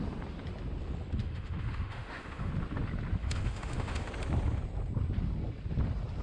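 Wind buffeting the microphone of a camera on a moving mountain bike, a steady low rumble, with tyre noise on the dirt trail and scattered rattling clicks from the bike.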